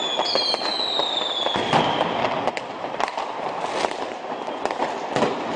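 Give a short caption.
Dense fireworks and firecrackers going off on all sides.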